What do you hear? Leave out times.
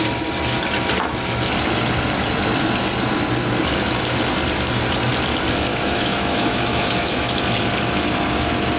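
Gas wok burner running with a steady low hum.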